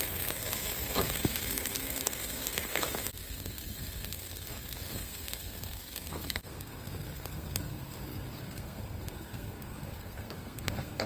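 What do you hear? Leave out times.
Food frying in hot fat, a steady sizzle with scattered crackles.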